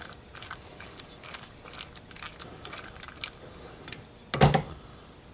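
A socket wrench clicking and clinking as it unscrews the metering jet from the bottom half of an updraft tractor carburetor, with a quick run of irregular small clicks, then one louder clunk about four and a half seconds in.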